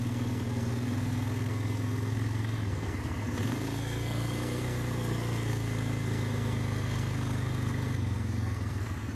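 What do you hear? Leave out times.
Polaris ATV engine running close to the microphone as the quad rides along, its pitch rising and easing several times with the throttle.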